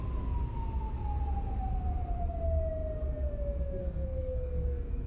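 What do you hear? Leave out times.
An emergency vehicle's siren winds up to its peak.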